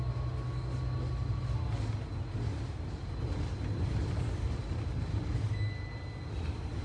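Steady low rumble of a moving city bus, engine and road noise, heard from inside the bus, with a faint thin whine now and then.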